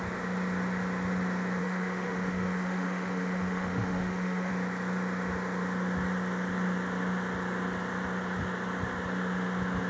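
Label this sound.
machine hum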